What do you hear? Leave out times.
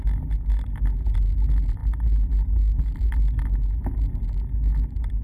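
Wind buffeting a moving action camera's microphone: a loud, steady low rumble.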